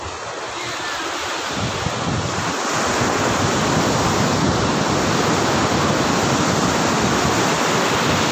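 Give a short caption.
Ocean surf: a wave breaks and its wash rushes up the sand at the water's edge.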